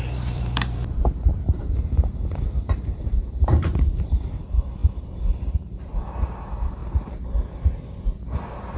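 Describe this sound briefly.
Close-up eating sounds: chopsticks clicking against the dishes and chewing.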